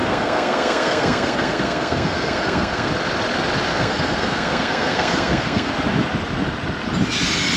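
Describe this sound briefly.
Riding a Hero Xpulse 200 4V motorcycle: wind buffeting the microphone over the running engine and road noise, a steady rumble.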